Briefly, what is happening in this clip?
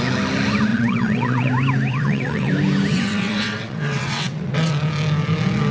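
Off-road race vehicles' engines running and rising and falling as they drive past on a dirt track.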